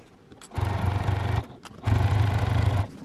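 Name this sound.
sewing machine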